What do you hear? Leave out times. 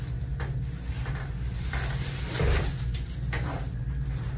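Knocks and clunks from a folding massage table with a padded top and wooden legs as it is shifted and forced at its hinges.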